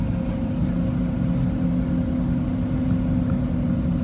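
Steady low hum of an idling engine, with a constant tone and no change in speed.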